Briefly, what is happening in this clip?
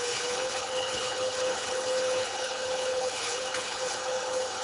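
Steady whirring hum of a motor-driven machine, with one clear mid-pitched tone held throughout.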